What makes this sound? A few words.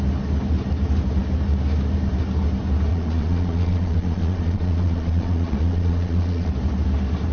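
car engine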